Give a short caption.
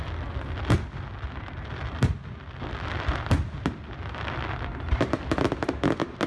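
Fireworks display.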